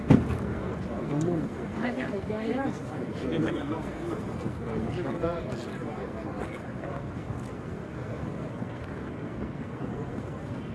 Broadway, New York, NY, USA - Street Vendors at Canal Street
Sound of various street vendors and clients in Canal Street, NY.
United States, 16 May 2021, 13:30